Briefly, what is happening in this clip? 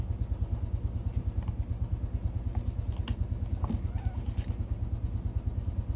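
A steady low rumble with a fast, even pulse, joined by a few sharp clicks and knocks.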